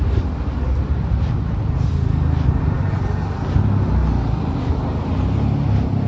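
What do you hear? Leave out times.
Traffic passing on a wet street, with tyres hissing over the wet road.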